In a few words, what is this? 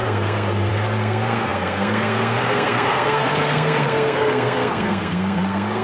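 car engine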